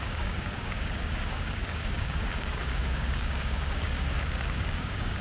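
Rain falling steadily, with a constant low rumble underneath.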